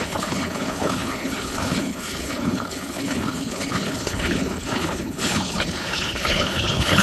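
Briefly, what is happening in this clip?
Cow being hand-milked by two people at once, milk squirting from the teats into a half-full enamel bucket.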